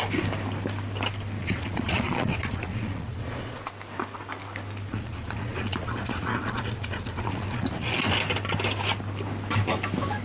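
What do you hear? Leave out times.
A greyhound crunching and chewing pieces of custard tart taken from the hand, in scattered faint bursts of crunching with quieter pauses between.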